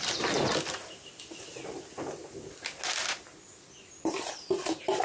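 Wooden spatula scraping a thick chocolate-and-nut mixture out of a stainless steel bowl. Soft, irregular scrapes come first, then a few light knocks of the spatula against the bowl near the end.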